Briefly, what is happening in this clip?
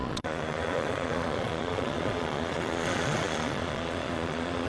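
A Prague tram heard from inside while riding, its motors and steel wheels on the rails running steadily.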